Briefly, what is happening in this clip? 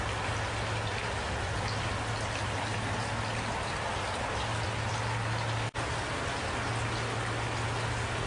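Steady heavy rain falling and pattering on surfaces, with four soft low thumps spread through it.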